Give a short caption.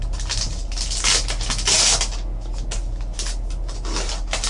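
A trading card pack wrapper being torn open and crinkled by hand, with the cards slid out: irregular crackling rustles.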